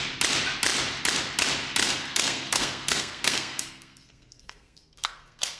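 Suppressed Calico M100 .22 LR carbine with a SilencerCo Sparrow suppressor firing about ten shots in quick succession, roughly two to three a second, each a sharp crack ringing off the concrete range. After that come a few quieter, sharper clicks.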